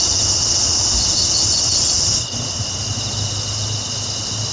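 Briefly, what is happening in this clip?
Insects singing, crickets among them.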